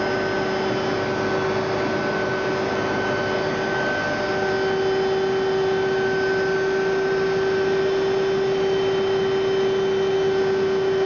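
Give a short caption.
Helicopter cabin noise in flight: a steady whine over a dense rushing noise from the rotor and airflow.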